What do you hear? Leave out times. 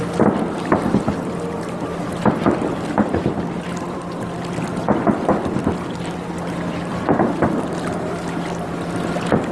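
Fireworks shells bursting in the distance.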